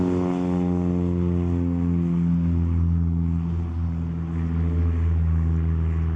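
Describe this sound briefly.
A 1962 Mooney single-engine propeller plane at full takeoff power.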